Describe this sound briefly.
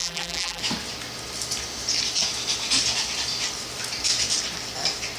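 A Pomeranian's claws clicking and skittering on a tile floor as she darts about at play, in quick irregular taps.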